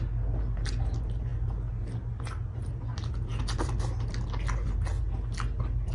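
Close-miked chewing of a mouthful of rice eaten by hand, with many short, irregular wet mouth clicks, over a steady low hum.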